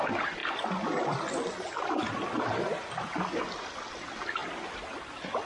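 Kayak paddle strokes splashing and dripping in the water, with the sound of water trickling off the blades. The splashes come thick for the first three seconds, then thin out.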